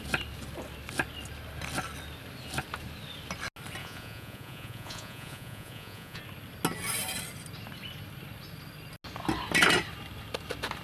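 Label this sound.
knife chopping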